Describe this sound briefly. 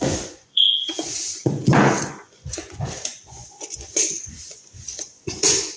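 Scattered clicks, knocks and rustles of hand work: needle-nose pliers bending solid copper wire and hooking it onto a wall receptacle's terminal screw.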